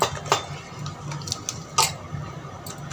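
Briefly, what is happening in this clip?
Besan (gram-flour) batter being beaten by hand in a stainless steel bowl.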